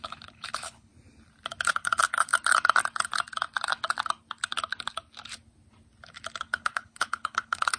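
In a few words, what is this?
hairbrush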